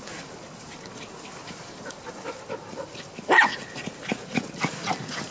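A small dog gives one short, sharp bark about three and a half seconds in, over faint rustling.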